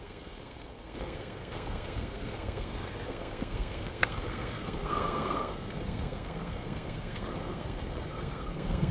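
Steady outdoor background hiss, with a single sharp click about four seconds in as a cigarette lighter is struck.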